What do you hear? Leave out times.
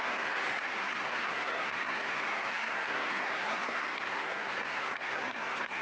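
Large concert audience applauding steadily, a dense sound of many hands clapping at once.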